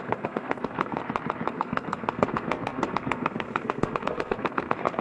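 Sustained automatic gunfire: rapid sharp shots, many a second, keep up without a break.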